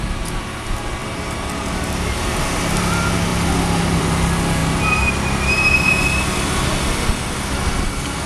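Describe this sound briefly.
Ferrari F430's V8 engine revving up and down as the car is driven hard through an autocross course, its pitch rising and falling with each burst of throttle and lift.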